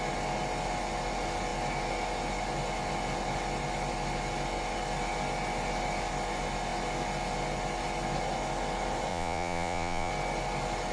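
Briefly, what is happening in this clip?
Power sander running steadily on the bilge surface, a constant whine with no pauses.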